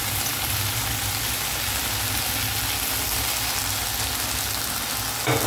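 Sliced vegetables frying in oil in a stainless steel kadai on high flame, a steady sizzling hiss. A short louder noise comes near the end.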